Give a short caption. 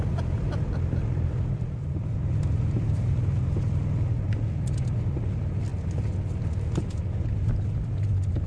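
Steady low rumble of a vehicle's engine and road noise while driving.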